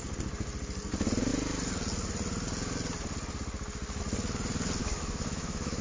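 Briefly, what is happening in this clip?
Trials motorcycle engine running at low revs that rise and fall, heard from on the bike.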